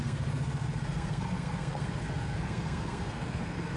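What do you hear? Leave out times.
Hong Kong double-decker tram running along its street track: a steady low rumble and hum from the motors and wheels on the rails.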